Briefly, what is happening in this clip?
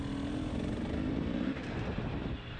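Engine of a ridden off-road vehicle running steadily at low speed.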